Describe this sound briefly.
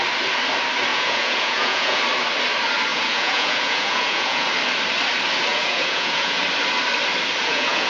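Steady hiss of steam from a saddle-tank steam locomotive standing at the platform, with railway noise around it.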